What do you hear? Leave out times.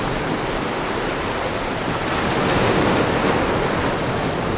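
Ocean surf.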